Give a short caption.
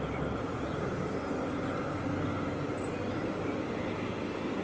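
Diesel regional train engine running at a distance, a steady low rumble. A bird's fast repeated call notes come in three bouts over it.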